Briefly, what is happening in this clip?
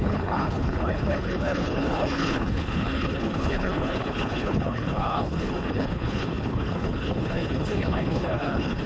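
Steady loud wind rush on the microphone and road noise from a Surron Ultra Bee electric dirt bike coasting downhill at speed, freewheeling with its regenerative braking set to zero.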